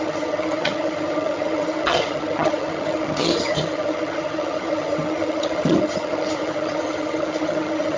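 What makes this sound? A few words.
staple gun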